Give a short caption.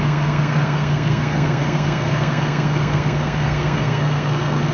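Kitamura Mycenter-2Xi vertical machining center running with its spindle at 5,000 RPM in high gear.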